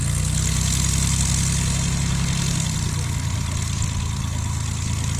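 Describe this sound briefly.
Light aircraft's piston engine and propeller running steadily at low taxiing power, the engine speed dipping and picking up again a couple of times.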